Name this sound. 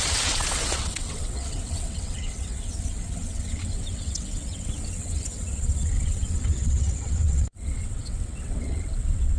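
insects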